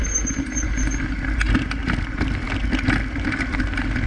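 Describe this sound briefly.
Mountain bike riding over a bumpy dirt and grass trail, heard from a camera on the handlebars: wind rumbling on the microphone, with continual small rattles and knocks from the bike over the rough ground.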